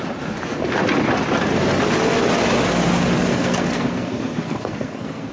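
Off-road truck driving along a dirt trail, its engine and tyre noise swelling to a peak about two seconds in, then fading away.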